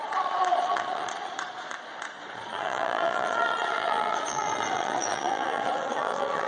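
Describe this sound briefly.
A basketball being dribbled on a hardwood gym floor in an echoing gym, with spectators talking and calling out.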